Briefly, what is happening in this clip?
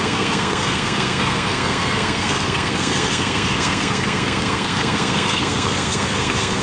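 A motor vehicle's engine idling steadily, a low even hum.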